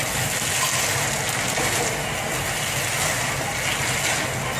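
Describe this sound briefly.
Noodles sizzling in a hot oiled wok as a spatula tosses and stirs them, with a few sharp knocks of the spatula against the pan.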